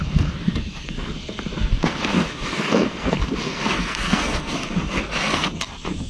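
Irregular knocks, clicks and rustling of gear being handled on a plastic fishing kayak.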